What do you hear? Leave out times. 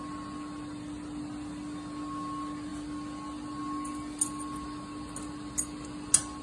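Steady hum of plant-room electrical equipment, one constant mid-low tone with a fainter higher one.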